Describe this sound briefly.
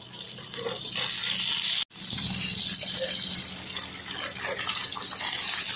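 Pork slices sizzling in hot oil in a steel wok, a steady hiss, with a metal ladle scraping and clicking against the wok now and then as the pieces are turned.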